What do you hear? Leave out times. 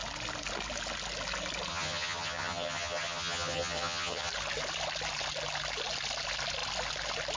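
Garden fountain: water spilling over the rim of an urn and splashing and trickling into the pool of its round basin.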